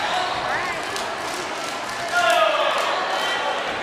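Taekwondo sparring in a large echoing hall: scattered sharp slaps and thuds of kicks and feet on the mat under steady crowd chatter. About two and a half seconds in, a loud yell falls in pitch over half a second.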